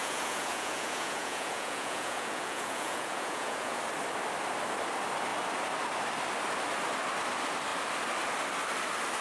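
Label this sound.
jet engine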